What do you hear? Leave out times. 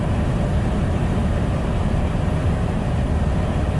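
Steady road and engine noise inside a car's cabin while cruising at highway speed: a constant low rumble with tyre hiss and no change in pace.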